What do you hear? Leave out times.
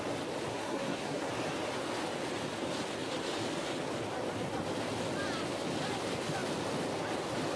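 Steady rush of rough sea surf breaking against the shore, with wind noise on the microphone.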